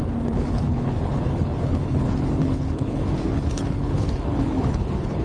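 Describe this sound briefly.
Car engine heard from inside the cabin under hard driving, its pitch climbing and dropping again and again, over a steady low road and tyre noise.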